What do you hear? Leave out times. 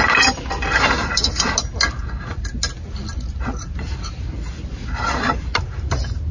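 Intermittent clinks, clicks and knocks of small hard objects, metal and glass, being handled and set down.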